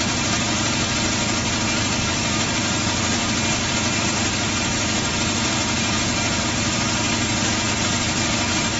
This is the biggest dump of Belgium. We are here in the factory producing electricity with the gas. This is the sound of a turbine.
Court-St.-Étienne, Belgium, 2 October 2016